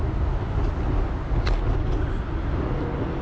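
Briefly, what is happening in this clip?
Riding a bicycle along a trail bridge: steady low rumble of wind on the microphone and tyres rolling.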